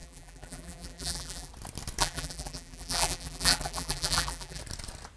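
Foil trading-card pack wrapper being torn open and crinkled by hand. It is a faint, crackly rustle that comes and goes for about five seconds, loudest in the middle, then stops.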